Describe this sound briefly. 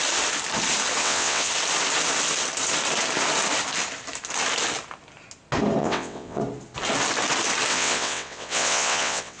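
Plastic bag crinkling and rustling as a lump of clay is worked out of it.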